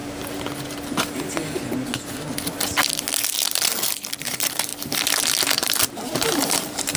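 A foil trading-card pack wrapper crinkling loudly as it is handled and torn open, after a few light clicks of cards being flipped through.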